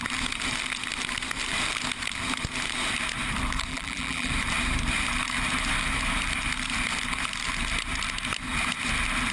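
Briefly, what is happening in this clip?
Steady rush of wind and road noise from a moving vehicle, picked up by a camera housing mounted outside on the vehicle, with frequent light ticks through it.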